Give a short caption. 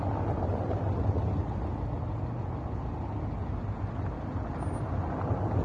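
Steady road noise of traffic on a cobblestone street: an even, low rush of car tyres and engines that holds level throughout.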